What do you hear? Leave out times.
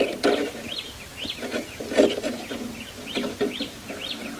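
Chickens clucking with short, repeated high chirps, against scattered sharp clicks and taps from bamboo sticks and a plastic jar being handled.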